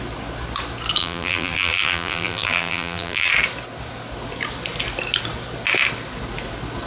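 A person chewing and crunching small candies, with a few crisp crunches scattered through, over a steady low hum.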